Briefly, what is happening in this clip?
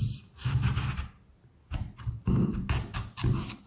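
Large chef's knife cutting raw pumpkin into wedges on a wooden cutting board: several slicing strokes with short pauses between them.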